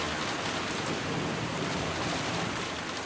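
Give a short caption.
Steady rain falling on a surface.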